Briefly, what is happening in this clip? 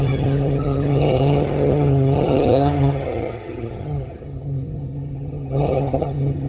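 Exhaust of a 2006 Saab 9-3 Aero's turbocharged 2.0-litre four-cylinder, with the rear muffler deleted.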